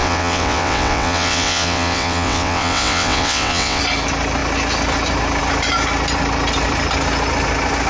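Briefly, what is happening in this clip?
Case 580 Super M backhoe loader's diesel engine running steadily, with a few metallic clanks.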